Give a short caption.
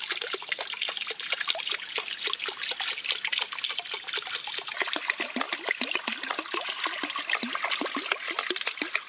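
Water spilling from a bamboo water wheel and trickling and splashing steadily into a small pond.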